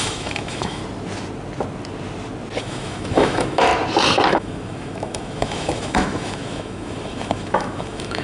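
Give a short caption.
Hard plastic clicks and knocks of ClicBot robot modules being handled and fitted together.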